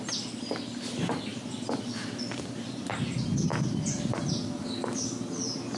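Footsteps in shoes on a wooden deck and then up wooden outdoor stairs, sharp knocks at a steady walking pace of about three steps every two seconds. Birds chirp throughout with short high calls.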